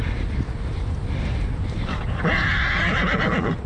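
Horse galloping on grass, its hoofbeats mixed with wind buffeting the helmet microphone. About two and a half seconds in, a steady higher-pitched sound rises over it and lasts about a second and a half.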